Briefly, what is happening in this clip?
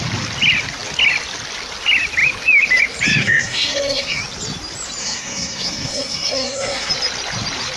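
Birds chirping and whistling in short repeated calls over a faint steady hiss.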